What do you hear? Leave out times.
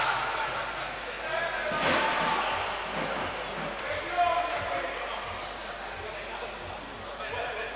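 Basketball gym ambience in a large, echoing hall.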